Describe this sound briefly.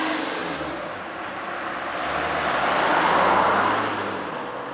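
Renault Kangoo fire-service van accelerating away past the listener.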